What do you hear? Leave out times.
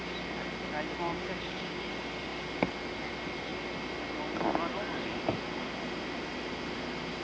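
Steady hiss of outdoor ambience on old VHS camcorder tape.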